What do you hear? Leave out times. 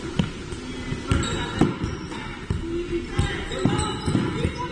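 A basketball bouncing repeatedly on a wooden sports-hall court during live play, echoing in the large hall, mixed with players' indistinct shouts.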